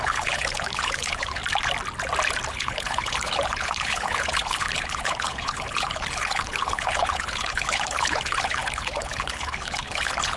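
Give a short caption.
Thin trickle of water spilling off a rock ledge into a small shallow pool, a steady run of small splashes and dribbles.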